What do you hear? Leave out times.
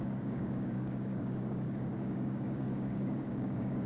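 Steady, unchanging drone of a jet engine on the Convair XF-92 delta-wing research jet at takeoff power during its lakebed takeoff run and lift-off.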